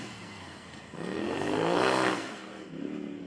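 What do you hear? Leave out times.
Off-road racing vehicle's engine revving hard several times, its pitch climbing and dropping.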